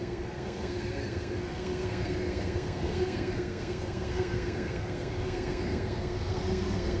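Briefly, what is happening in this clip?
Freight train rolling past at close range, its cars' steel wheels running on the rails.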